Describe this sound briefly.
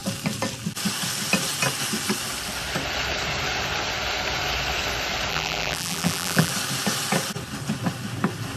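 Sliced onions sizzling in hot oil in an enamel wok, stirred with a wooden spatula that clicks and knocks against the pan.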